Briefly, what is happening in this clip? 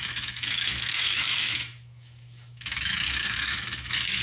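HO-scale model train cars handled and pushed along the track by hand.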